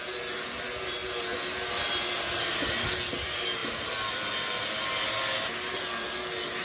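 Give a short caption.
Handheld electric angle grinder with an abrasive disc grinding the inside of a sheet-iron karahi pan: a continuous, hissing metal-on-abrasive sound over the grinder's motor, with small changes in level as the disc is moved across the pan.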